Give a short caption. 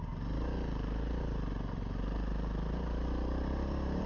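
Dual-sport motorcycle engine running under way, its pitch drifting up and down with the throttle.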